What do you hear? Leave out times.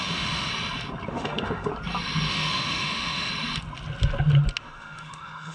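A scuba diver's regulator breathing underwater.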